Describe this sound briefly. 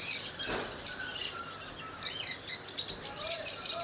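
A cage of lutino peach-faced lovebirds chirping.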